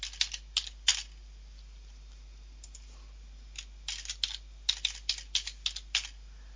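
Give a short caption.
Computer keyboard typing.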